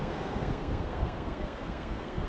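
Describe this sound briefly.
Surf breaking and washing up on a sandy beach in a steady, swelling wash, with wind buffeting the microphone in a low rumble.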